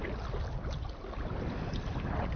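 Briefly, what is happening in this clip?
Wind buffeting the microphone in a heavy, gusting rumble.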